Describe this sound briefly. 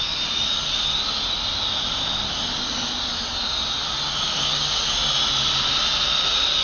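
Micro FPV quadcopter's motors and propellers whining in flight, the high pitch wavering up and down as the throttle changes.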